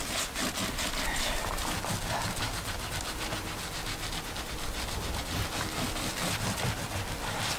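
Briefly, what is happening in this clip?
A sponge scrubbing the ribbed side panel of a camper van with cleaning foam, in short irregular rubbing strokes, scouring off black streaks.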